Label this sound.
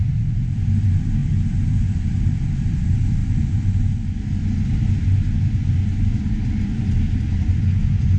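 combine harvester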